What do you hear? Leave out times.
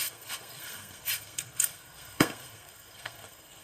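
Metal clanks and ticks of a long socket wrench being fitted to and turned on bolts of a Honda Vario 125 engine casing.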